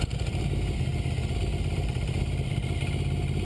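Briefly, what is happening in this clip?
Ducati Hypermotard 1100's air-cooled L-twin engine running at idle, heard close up from a camera mounted on the bike's belly.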